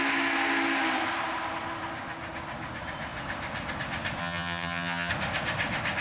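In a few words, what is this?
steam locomotive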